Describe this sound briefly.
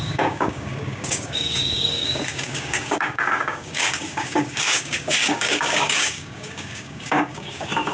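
Wooden cricket bats knocking and clattering against one another, with their plastic wrapping crinkling, as a bundle of new bats is handled. Sharp knocks come irregularly throughout, with a low steady hum under the first part.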